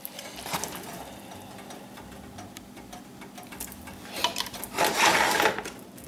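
Black plastic slotted spoon stirring sautéed bell peppers and onions in a pot, with light clicks and scrapes against the pan and a louder scraping stretch about four and a half seconds in.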